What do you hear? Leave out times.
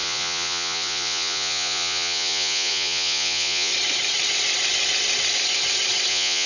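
Belt grinder running over a 3-inch contouring wheel, with a small multi-tool held against the belt to grind a texture into it: a steady, loud grinding hiss.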